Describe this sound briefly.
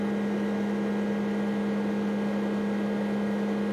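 Hitachi ZX210 excavator's diesel engine and hydraulics running at a steady, unchanging drone with one strong low tone.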